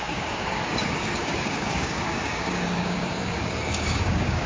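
Road traffic going by: a steady low rumble of passing vehicles, with one engine's drone swelling briefly about halfway through and the rumble growing a little louder near the end.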